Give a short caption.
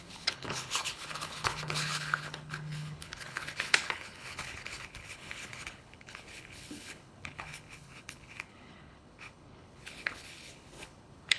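A sheet of A4 paper being folded by hand on a cutting mat: rustling and crinkling as it is lifted and turned, and rubbing as the folds are pressed and creased flat, in several bursts.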